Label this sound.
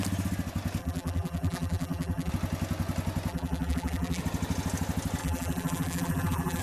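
ATV engine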